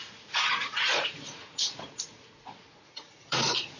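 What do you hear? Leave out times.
Irregular rustles, knocks and shuffles of students packing bags and moving about a classroom.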